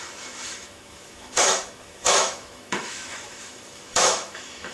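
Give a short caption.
Three sharp knocks as a plastic mixing bowl is knocked with a utensil to tap the last cake mixture out into a baking tin.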